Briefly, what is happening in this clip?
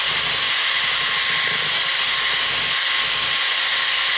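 Cordless drill faintly whirring as it drills out the rivets of a plastic-cased circuit breaker, running in several stretches that each start abruptly and end in a falling whine as the motor winds down.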